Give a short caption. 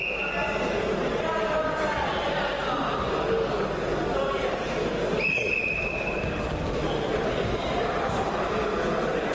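Wrestling bout in a large echoing sports hall: spectators' voices and shouting mixed with thuds of bodies and feet on the mat.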